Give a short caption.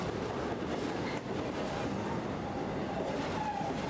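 Freight train of multilevel autorack cars rolling past close by: a steady, loud rumble and rattle of steel wheels on the rails.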